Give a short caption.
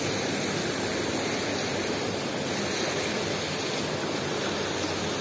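Swollen rainwater rushing steadily down a concrete drainage channel, a continuous even rush of running water.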